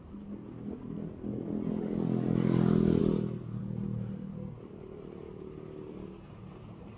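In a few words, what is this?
motor vehicle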